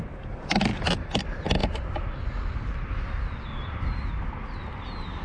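A quick run of sharp knocks and clatters in the fishing boat about a second in, as gear or the camera is handled. This sits over a steady low rumble of wind on the microphone.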